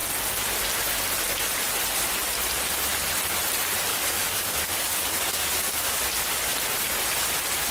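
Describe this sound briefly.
Steady hiss with a few faint scattered ticks and a faint low hum underneath.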